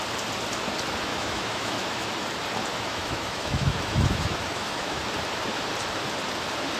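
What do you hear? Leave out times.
Steady rain falling and pattering on surfaces, an even dense hiss.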